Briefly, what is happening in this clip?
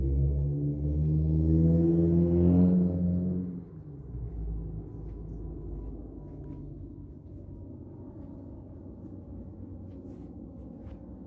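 Outdoor garden ambience.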